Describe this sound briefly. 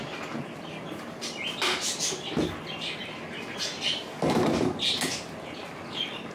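A few light clicks and knocks.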